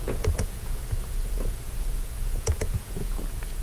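Computer mouse clicks, a few sharp separate ones, made while pressing keys on an on-screen calculator.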